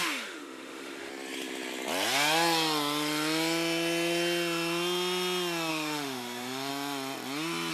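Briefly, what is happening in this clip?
Gas chainsaw cutting through thick tree wood, revving up and dropping in pitch under load again and again.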